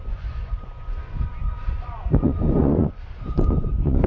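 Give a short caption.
Heavy construction equipment's reversing alarm beeping over and over at one high pitch, under loud wind buffeting on the microphone that surges several times.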